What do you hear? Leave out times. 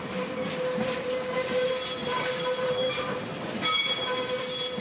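Taki 1000 oil tank wagons rolling slowly past, wheels clicking over rail joints.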